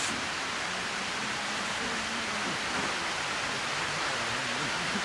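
Steady rain falling, an even hiss. Just after the start, a brief crinkle of a plastic sack being shaken out.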